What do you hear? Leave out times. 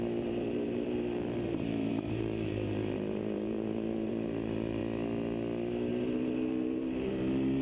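Husaberg FS570's single-cylinder four-stroke engine through an FMF exhaust, heard from the rider's chest, under way with the revs climbing and falling back again and again as the bike accelerates and slows through the bends.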